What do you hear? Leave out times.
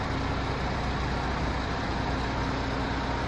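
Diesel engine of a MAN TGX 26.480 tractor unit idling steadily, a low even drone.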